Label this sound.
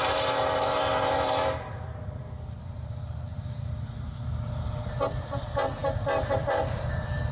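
train horn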